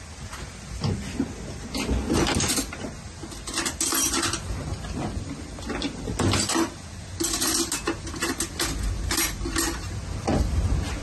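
Irregular kitchen handling noises: short clicks, taps and brief scrapes, a few of them sharp and loud, with a spoon scooping from a serving bowl near the end.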